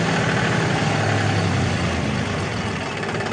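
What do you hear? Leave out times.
Engine running at idle with a steady chugging pulse.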